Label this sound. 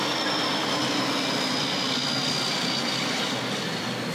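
vehicle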